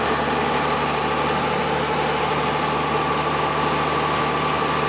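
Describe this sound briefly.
Cold start of a Sisu TD1612 forklift's diesel engine.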